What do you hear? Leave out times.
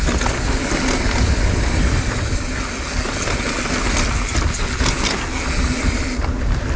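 Wind buffeting the microphone of a rider descending fast on a mountain bike, with tyre noise and scattered rattling clicks from the bike on a rough trail.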